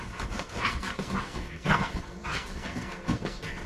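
A dog charging and spinning around on a bed, its paws scrabbling and thudding irregularly on the mattress and rustling the sheets and pillows.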